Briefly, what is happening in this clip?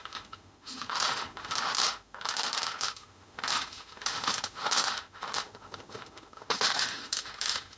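Plastic clicking and rattling in irregular bursts: a Commodore 64 keyboard's plastic frame being handled and lifted off its circuit board, its loose key plungers clattering.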